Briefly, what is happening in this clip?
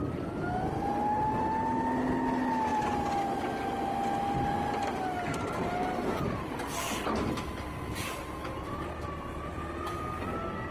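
McNeilus front-loader garbage truck on a Peterbilt chassis working its hydraulic arms to lift and dump a cart tipper. The hydraulics whine, rising and falling in pitch over the engine's rumble, and several sharp clanks and short hisses break in.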